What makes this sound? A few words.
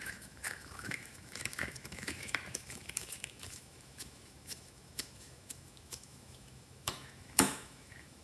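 slime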